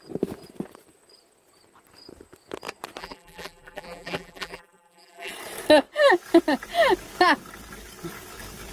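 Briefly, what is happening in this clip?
A quiet stretch of faint scattered knocks and handling sounds over a light, evenly spaced high ticking.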